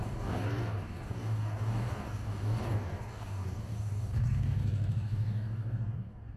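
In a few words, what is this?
car engine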